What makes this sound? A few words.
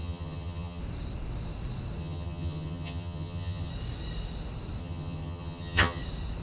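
cricket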